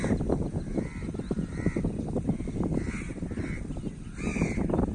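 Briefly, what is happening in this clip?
Crows cawing repeatedly, about nine short harsh caws at irregular intervals, over a constant low noise.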